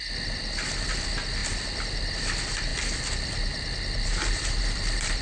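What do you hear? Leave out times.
Crickets chirping faintly: a steady, high, evenly pulsing trill.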